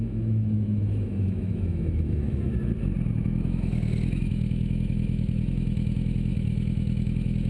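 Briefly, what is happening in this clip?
Yamaha YZF-R1 sport bike's inline-four engine revving.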